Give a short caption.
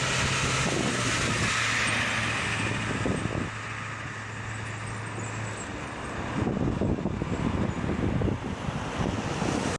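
Engine hum and road noise of a moving car, in several cuts: a steady drone that jumps to a new pitch at each cut.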